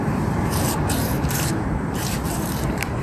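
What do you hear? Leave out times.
A tabby cat eating on pavement, over a steady street background: a few faint clicks early.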